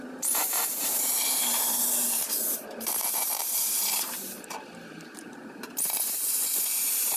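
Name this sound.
welder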